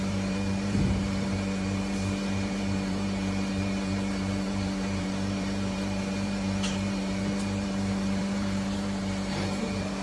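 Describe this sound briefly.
Steady hum of barn machinery.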